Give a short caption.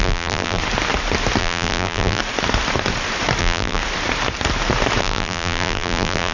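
Heavy rain falling steadily, a dense patter of many drops striking surfaces without a break.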